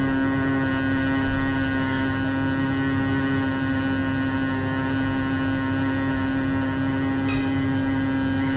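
A man humming one steady held note through closed lips and blocked ears, the long exhaled hum of bhramari (humming bee) breathing.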